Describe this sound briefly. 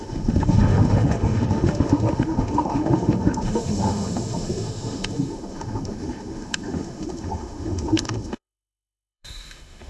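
Underwater camera audio of a scuba diver's exhaled regulator bubbles gurgling and rumbling.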